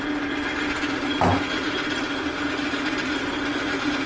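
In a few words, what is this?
lathe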